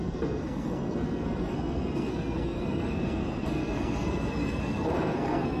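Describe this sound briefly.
R142 subway train pulling into the station and braking to a stop.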